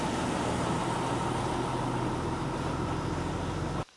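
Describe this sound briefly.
Drewry diesel shunter running steadily as it comes slowly closer and passes.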